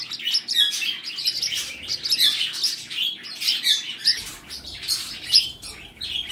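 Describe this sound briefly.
A room full of pet birds, small parrots such as budgies, cockatiels and parakeets along with finches, chirping and twittering all at once in a dense, overlapping chatter.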